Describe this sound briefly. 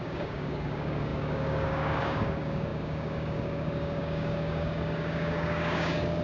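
Honda Gold Wing DCT's flat-six engine running steadily at cruising speed, heard from the rider's seat with road and wind noise.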